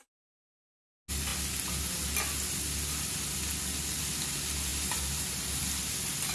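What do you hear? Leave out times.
Two sharp clicks out of near silence.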